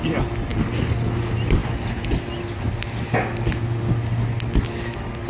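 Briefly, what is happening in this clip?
A burning old soccer ball being kicked around on grass: a handful of sharp knocks.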